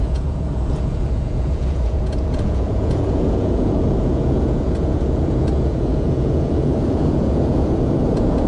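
Cabin noise of a turboprop airliner rolling along the runway: a steady deep engine and propeller drone with rumble, growing a little denser and louder about three and a half seconds in.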